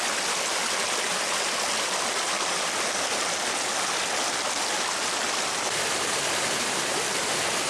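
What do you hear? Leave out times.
Small mountain stream rushing over riffles and little cascades, a steady rush of water.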